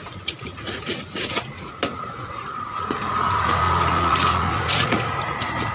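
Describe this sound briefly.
Cardboard parcel being cut and pulled open by hand: scattered clicks, scrapes and crackles of tape and flaps.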